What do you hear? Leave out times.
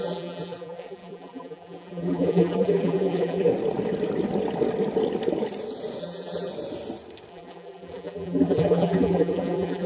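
Scuba diver breathing through a regulator, five breaths.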